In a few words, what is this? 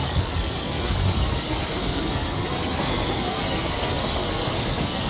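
rushing water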